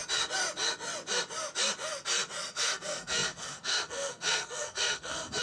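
Rapid, rhythmic panting: quick breaths at about three to four a second, each with a brief tone that rises and falls.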